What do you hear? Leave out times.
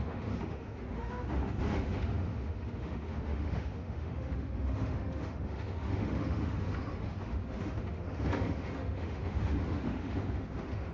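Cabin noise of a MAN Lion's City L city bus on the move: a steady low engine and road rumble with interior rattles, and a few sharp knocks.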